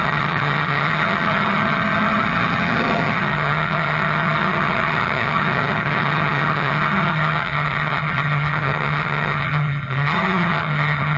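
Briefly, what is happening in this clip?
Single-seater racing car's engine at racing speed, heard close from a camera on the car. The engine note repeatedly climbs and falls back with gear changes, with a few deeper drops as it slows for corners, over steady wind and tyre noise.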